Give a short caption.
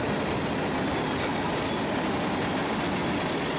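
Freight train rolling past at close range.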